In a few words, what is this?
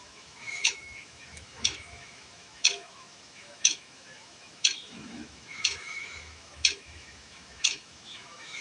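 ticking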